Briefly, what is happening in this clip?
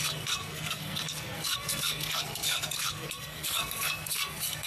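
A metal spoon clinking and scraping against a stone mortar as jujube is mashed and mixed with spices.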